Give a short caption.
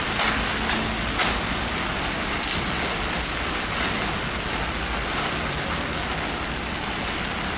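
Steady hiss of rain falling on a wet street.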